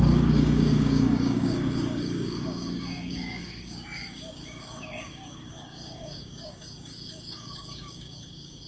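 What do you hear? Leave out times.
Insects chirping in a steady pulsing rhythm, with a few short bird chirps.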